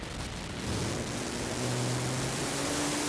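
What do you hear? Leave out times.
Extreme Flight 64-inch MXS electric aerobatic RC plane's motor and propeller running under wind rush on its onboard microphone.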